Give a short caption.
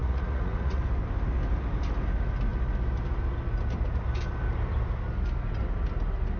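Hino Profia semi-tractor's diesel engine running as the truck drives along with a flatbed trailer, together with road noise.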